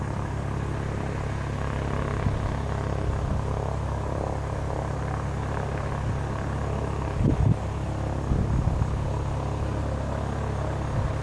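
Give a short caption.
Cessna 182T Skylane's six-cylinder Lycoming IO-540 engine and propeller running at a steady low taxi power, a constant low drone.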